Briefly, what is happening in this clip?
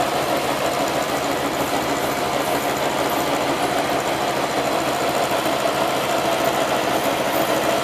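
Milling machine face-milling a steel block, the cutter running steadily through a heavy cut of about 4 mm at 800 rpm.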